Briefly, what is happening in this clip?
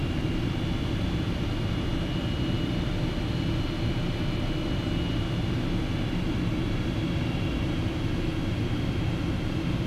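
Steady roar of cabin noise inside a Boeing 777-200 airliner in flight, with faint whining engine tones that drift slowly up and down.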